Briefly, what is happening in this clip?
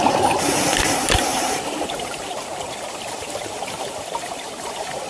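Scuba regulator exhaust bubbles heard underwater.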